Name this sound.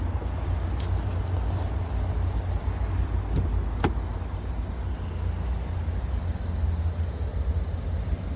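car engine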